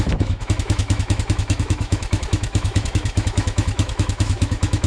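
2005 Polaris Predator 500's single-cylinder four-stroke engine idling steadily while still cold, with an even beat of about nine firing pulses a second.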